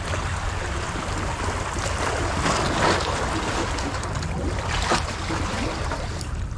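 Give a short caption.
Wind buffeting the microphone over sea washing against the rocks.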